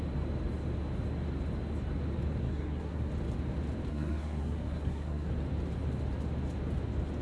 in the Ryanair plane
In the Ryanair Boeing plane traveling from Billund to Vilnius...Sennheiser Ambeo smart headset